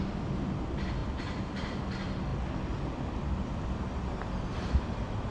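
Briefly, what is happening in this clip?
Busy city street traffic: a steady low rumble of passing vehicles' engines and tyres.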